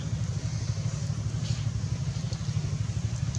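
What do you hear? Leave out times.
Steady low rumble of an idling engine, pulsing quickly and evenly, with a few faint clicks above it.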